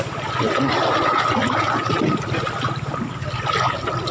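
Hands kneading wet carp bait dough, a mix of animal feed and flour, in a plastic tub: irregular wet squishing and mixing sounds.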